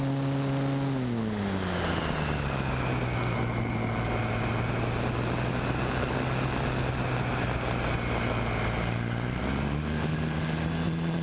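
Electric motor and propeller of a Multiplex Parkmaster RC plane, heard from a camera on the plane with airflow rushing over it. The motor's whine drops in pitch about a second in as the throttle is eased back, holds steady, then rises again near the end as the throttle is opened.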